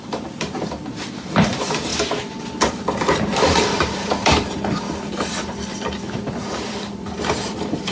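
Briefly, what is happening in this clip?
Wooden parts and brass fittings of a Mabef M-22 French box easel knocking and clicking as it is handled and adjusted.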